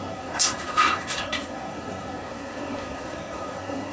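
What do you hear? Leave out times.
Plasma-cut steel pieces clinking and clattering against the cut sheet and the steel slats of a CNC plasma table as they are knocked free and lifted out by hand. The knocks come singly and irregularly.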